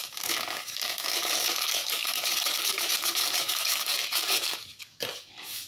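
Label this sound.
sachet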